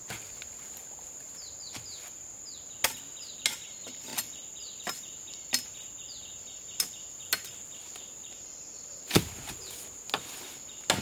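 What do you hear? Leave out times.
Wood being chopped.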